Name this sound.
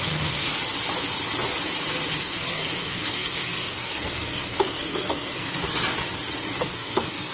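frying food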